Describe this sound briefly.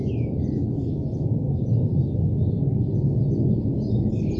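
Eurasian tree sparrows chirping in a running string of short notes.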